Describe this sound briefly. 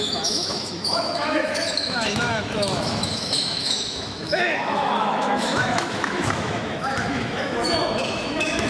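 Indoor basketball game: players and spectators shouting, their voices echoing in a large gym, with the ball bouncing on the court during play.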